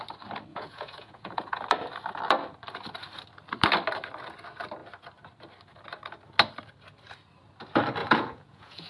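Suzuki Alto 800's plastic door sill trim being pulled up by hand and worked off its clips: a series of plastic clicks, creaks and knocks, loudest about three and a half, six and seven and a half seconds in.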